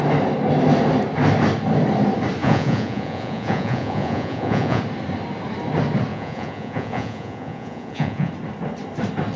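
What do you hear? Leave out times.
Electric commuter train heard from inside the passenger car as it runs into a station.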